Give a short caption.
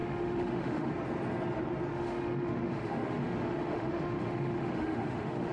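Belt-driven G&E metal shaper running steadily, its ram stroking back and forth as it squares up a piece of hot-rolled steel.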